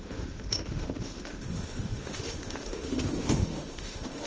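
Mountain bike riding fast down a rough dirt singletrack: tyres on dirt and loose stones, with the bike rattling and knocking over bumps and wind rumbling on the microphone.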